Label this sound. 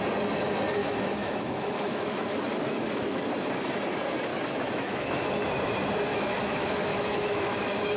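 freight train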